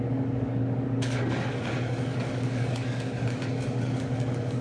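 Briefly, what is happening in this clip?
Arc welding on a homemade steel tool.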